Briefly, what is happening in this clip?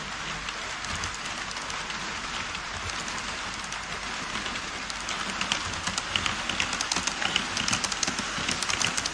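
HO-scale model trains running on KATO Unitrack over a truss bridge. Container wagons roll past with a steady hiss.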